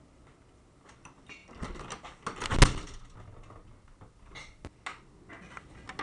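Knocks, clicks and rattles of a door being handled close to the microphone, with one loud thump a little under three seconds in.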